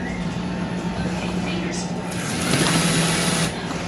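Robot vacuum's motor and brushes running with a steady hum under a sitting child's weight, straining and barely able to move. The hum swells slightly for about a second near the end.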